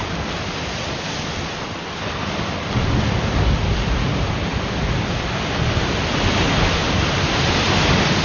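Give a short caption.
Sea waves crashing and washing over rocks on a rocky shoreline, with wind rumbling on the microphone.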